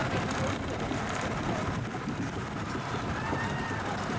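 Wild mouse roller coaster car being hauled up its chain lift hill: the lift chain rattling and clattering steadily under the car.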